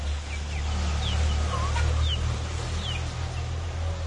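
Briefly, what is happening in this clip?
A flock of Silkie chickens clucking and peeping in short, falling chirps scattered throughout.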